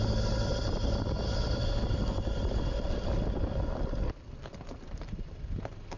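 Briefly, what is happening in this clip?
Mitsubishi L200 pickup driving off-road: a steady engine drone.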